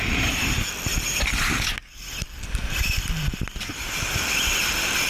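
Wind buffeting the microphone over surf washing on the rocks below, with a brief drop about two seconds in and a few sharp knocks of gear handling.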